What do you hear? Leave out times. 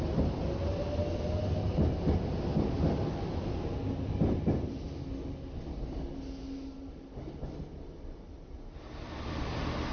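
Electric commuter train pulling away.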